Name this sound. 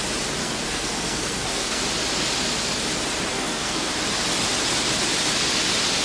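wind noise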